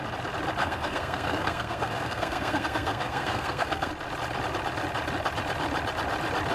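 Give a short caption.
Engines idling, a steady mechanical drone whose low hum shifts in pitch a few times.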